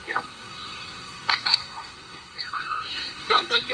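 Small dog yipping and whimpering in short high calls, about four of them spaced roughly a second apart.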